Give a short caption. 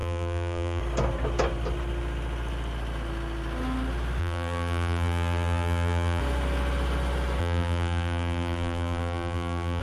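Caterpillar 907M compact wheel loader's diesel engine running as the machine drives closer, growing steadily louder.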